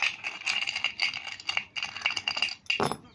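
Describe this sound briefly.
Metal padlock rattling and clinking in the hand in quick runs of clicks, in three spells.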